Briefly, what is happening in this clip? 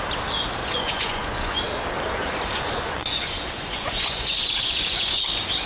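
Woodland birds calling over the steady hiss of a trail camera's microphone.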